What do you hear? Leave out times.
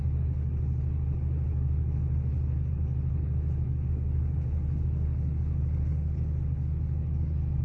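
Steady low rumble of road and engine noise heard from inside a moving vehicle, even in level throughout.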